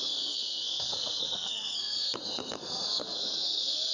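Firecrackers going off: a quick run of four sharp bangs about halfway through, over a continuous high hiss.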